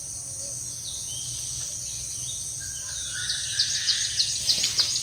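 Steady high drone of insects, with a small bird calling a quick series of high, short downward chirps, about three a second, starting about three and a half seconds in.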